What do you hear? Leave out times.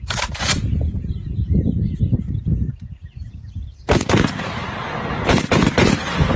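Shotgun shots in quick groups.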